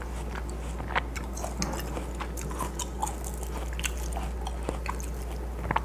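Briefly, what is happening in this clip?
Close-miked chewing and biting of juicy watermelon chunks and fruit from watermelon hwachae.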